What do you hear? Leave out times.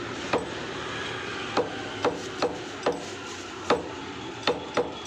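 Meat cleaver chopping mutton into small pieces on a thick wooden log block.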